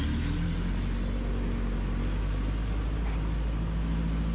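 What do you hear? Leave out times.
Engine and road noise of a utility truck, heard from its open rear bed as it drives.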